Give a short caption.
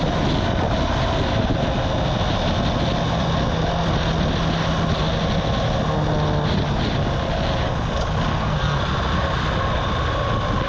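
The Archive Motor AM60's buzzy 125cc engine running as the motorcycle rides along, with wind buffeting the microphone.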